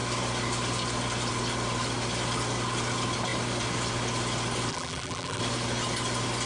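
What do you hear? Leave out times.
Aquarium water circulation running: a steady rush of moving water over a low, constant pump hum.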